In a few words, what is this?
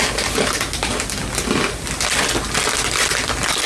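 plastic bag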